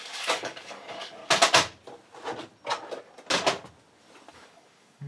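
Rummaging in a cardboard box of tools: four or five short rustles and knocks as items are shifted about and lifted out, dying down after about four seconds. A brief voice sound right at the end.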